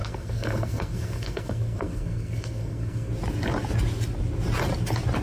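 Soft rustling and small taps of quilting fabric being unfolded and handled, over a steady low hum.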